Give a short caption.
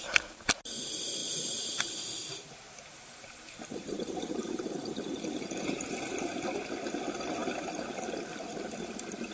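Scuba diver breathing through a regulator underwater.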